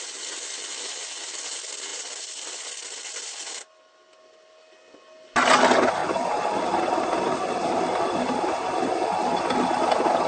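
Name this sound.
welder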